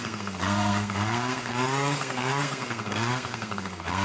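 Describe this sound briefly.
Homelite two-stroke string trimmer engine idling.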